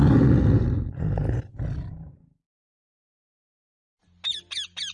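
Tiger roaring: a loud roar in about three pulses that dies out about two and a half seconds in. After a short silence, a parrot squawks three times in quick succession near the end.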